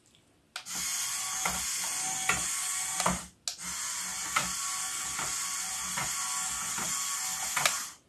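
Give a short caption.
Lego Technic walking robot's CADA L motor whirring through its 24-tooth gears, with clicking as the legs step on the wooden table.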